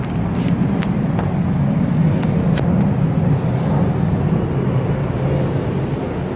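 Steady low background rumble with a few light clicks, and one sharp click about two and a half seconds in.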